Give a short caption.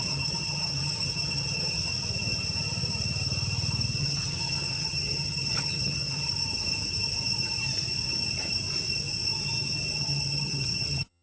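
Steady high-pitched drone of forest insects, holding two or three unchanging pitches, over a low steady rumble.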